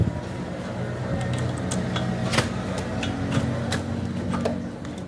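Scattered light metallic clicks of a wrench working the brake caliper bolts on a Mahindra XUV500, over a low steady hum.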